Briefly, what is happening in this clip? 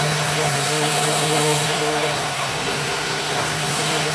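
Vacuum cleaner driving a Flowbee haircutting attachment, switching on with a quickly rising whine that settles into a loud, steady hum and rush of air.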